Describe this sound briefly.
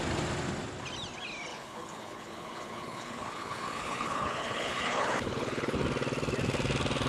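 A motor vehicle's engine running with a steady hum.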